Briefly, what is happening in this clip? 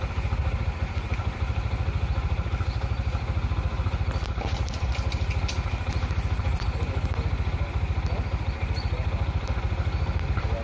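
A vehicle engine idling: a steady low rumble.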